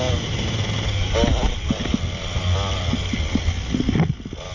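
Dirt bike engine revving up and down in quick surges, sped up to double speed so the revs sound higher and faster than normal. The engine eases off briefly near the end before picking up again.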